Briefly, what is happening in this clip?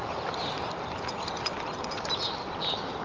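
Light footsteps and small clicks during a walk with a small dog on a leash, over a steady outdoor hiss.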